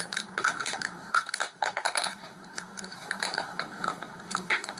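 Hand-held pipe cutter clicking and snapping as its blade is squeezed through white plastic PEX tubing: a quick run of sharp clicks, a short pause, then another run.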